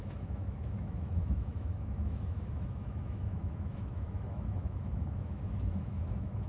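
Cabin noise inside an E6 series shinkansen car under way: a steady low rumble of the running train.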